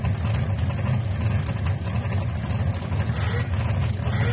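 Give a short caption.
Drag-racing Chevy S-10 pickup's engine running steadily at the starting line.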